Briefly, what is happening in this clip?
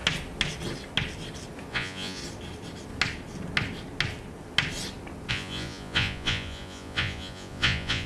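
Chalk writing on a chalkboard: a faint, irregular run of short taps and scrapes as letters are written, with brief pauses between words.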